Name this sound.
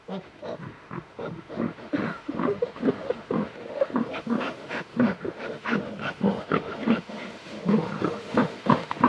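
pig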